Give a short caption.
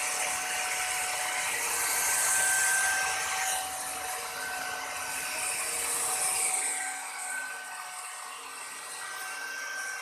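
A Crown CT11001 electric router winds down, its whine falling.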